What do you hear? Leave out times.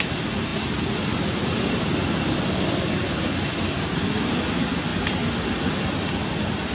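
Steady low rumbling background noise.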